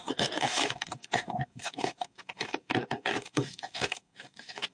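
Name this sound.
scratching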